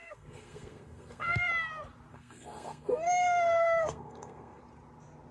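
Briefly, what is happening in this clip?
A domestic cat meowing.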